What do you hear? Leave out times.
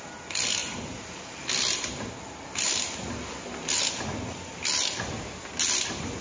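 Bolt of an insulation piercing connector being tightened with a wrench.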